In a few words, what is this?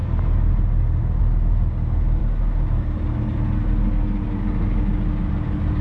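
diesel train engine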